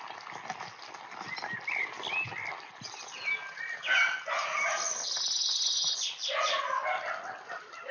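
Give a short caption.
Birds chirping and calling, with other animal calls among them, over a steady hiss.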